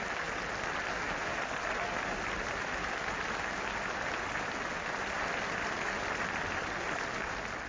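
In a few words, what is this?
audience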